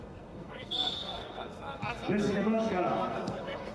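A wrestling referee's whistle blows one short, high blast about a second in, over men's voices in the arena.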